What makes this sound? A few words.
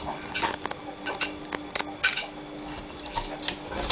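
clicks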